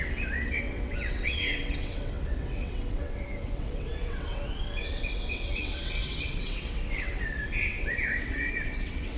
Waldpark, Mannheim, Deutschland - Vögel und die Glocken
Waldpark, dichter Laubwald, buntes Treiben der Vögel, Kirchenglocken laden zum Samstagabend-Gottesdienst ein
Baden-Württemberg, Deutschland, 14 May 2022, 17:56